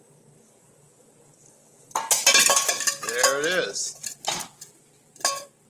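Steel ball bearing dropping into a stainless steel pot with a loud clang about two seconds in, then rattling and rolling around inside it, with two more single clanks after. The heated ball has just burned its way down through the panel's foam core and fallen out at the bottom.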